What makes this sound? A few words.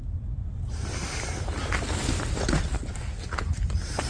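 footsteps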